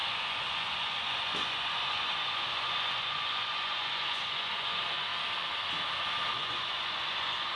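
Steady whir of a long HO-scale model freight train's cars rolling along the track, with a couple of faint clicks.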